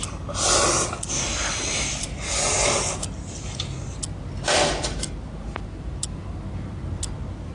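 A clock ticking about once a second, with two slurps as noodle broth is drunk from an instant-noodle cup. About four seconds in, the empty cup lands in a plastic-lined rubbish bin with a single thump.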